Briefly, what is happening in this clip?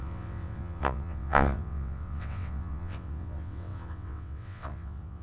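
VW Kombi van's engine idling steadily.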